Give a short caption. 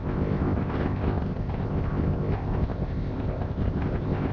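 Wind buffeting the microphone on a moving Hero Xpulse 200 motorcycle, over the steady run of its single-cylinder engine.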